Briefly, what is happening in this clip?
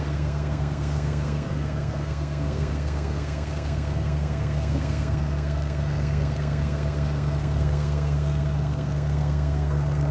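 Fishing boat's engine running steadily under way, a deep constant drone that does not change in pitch or level, with water washing along the hull.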